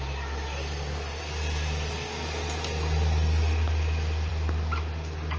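A low rumble that swells and fades, loudest about midway, over faint clicks of a vacuum cleaner's power-cable wires and plastic housing being handled.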